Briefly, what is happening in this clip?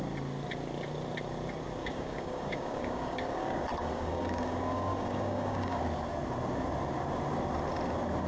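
Steady engine and road noise of a car driving, heard from inside the cabin.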